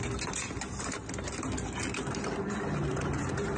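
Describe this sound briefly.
Twin-shaft shredder running with a steady low drone while its steel cutter discs bite into a small steel gas cylinder, giving frequent sharp metallic cracks and crunches.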